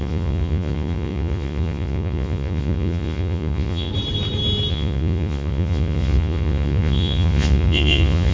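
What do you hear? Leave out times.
Steady low rumble of road traffic.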